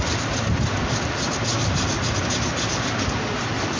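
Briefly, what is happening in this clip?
Black marker rubbing across a plastic bottle in many quick short strokes, with soft bumps as the bottle is shifted in the hand, over a steady hiss.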